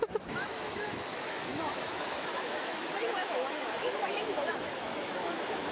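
Trevi Fountain's water cascading over its rockwork into the basin, a steady rushing, with crowd chatter mixed in. A few brief thumps come right at the start.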